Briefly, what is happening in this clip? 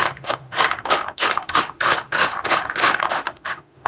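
Green plastic spoon stirring dry dog kibble and minced meat in a plastic bowl.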